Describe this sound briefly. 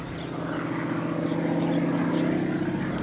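Vintage single-engine propeller airplane flying aerobatics.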